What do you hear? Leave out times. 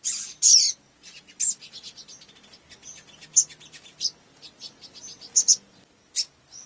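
Caged sunbird (sogon) singing in long, fast runs of high-pitched chirps, twitters and rapid trills, with short pauses between the runs.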